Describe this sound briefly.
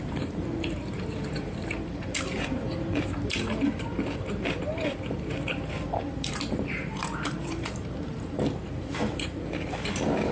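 Mouth sounds of a person chewing a fresh rice-paper spring roll, with scattered wet smacks and clicks.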